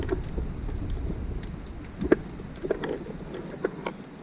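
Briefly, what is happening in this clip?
Underwater sound heard through a camera housing during a breath-hold dive: a muffled low rush of moving water with scattered sharp clicks.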